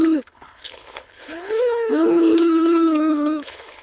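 A child hums a pleased "mmm" while eating boiled crab: a short hum at the start, then a longer held one from about one and a half seconds in. Short crunches and clicks of chewing crab shell come between the hums.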